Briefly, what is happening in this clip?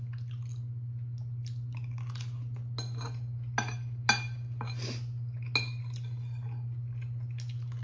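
Eating sounds: chewing.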